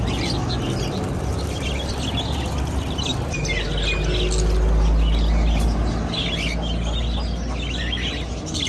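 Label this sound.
budgerigar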